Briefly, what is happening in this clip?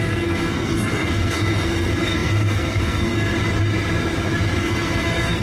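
Container freight train's wagons rolling past on the rails: a steady rumble and wheel clatter, with a high steady ringing over it.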